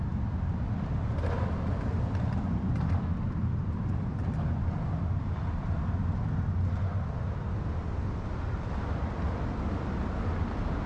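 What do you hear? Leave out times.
Steady low rumble of road traffic on the Coronado Bridge overhead.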